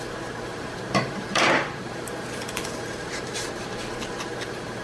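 Scissors set down on a wooden tabletop: a faint tap about a second in, then one short clack about one and a half seconds in, against quiet room tone.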